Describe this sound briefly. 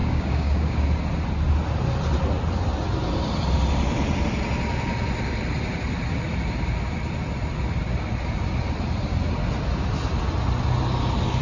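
Diesel engines of commuter coach buses running steadily as several buses pull past one after another, with a low drone and the hiss of passing traffic swelling and fading.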